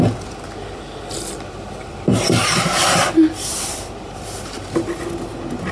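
A sharp knock as a phone is set down on a table, then about two seconds in another knock and a second or so of sipping from a drinks can, with a short hum after it.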